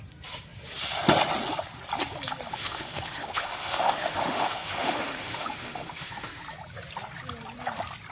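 Water sloshing and splashing as two people wade into a shallow pond and push a bamboo-framed scoop net through it, in irregular splashes, the loudest about a second in.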